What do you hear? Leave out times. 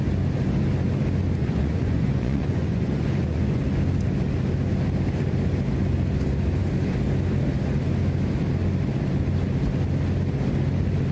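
Engine running steadily at idle: a continuous low, even hum.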